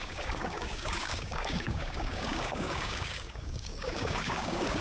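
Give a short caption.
Kayak paddling: a double-bladed paddle dipping and pulling through the water.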